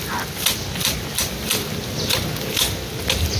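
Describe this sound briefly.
Manual hedge shears snipping Ficus topiary foliage.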